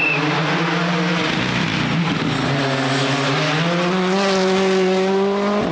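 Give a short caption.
Rally cars at full throttle on a tarmac stage, one after another, each engine note climbing and dropping back at every gear change, with tyres squealing through the corners.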